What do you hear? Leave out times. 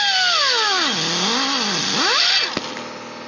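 Hand-held air tool with a long bit elongating ('egging out') a skid-plate mounting hole: a short blip.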